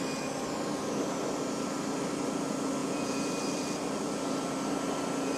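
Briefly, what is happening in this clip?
Edge ONE fractional CO2 laser running during treatment.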